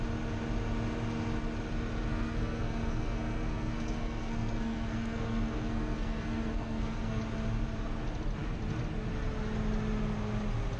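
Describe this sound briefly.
Old John Deere tractor's engine running steadily while the tractor is driven along a dirt road, heard from inside the cab.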